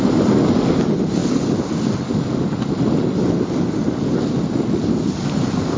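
Wind buffeting the microphone, a loud, steady low rumble.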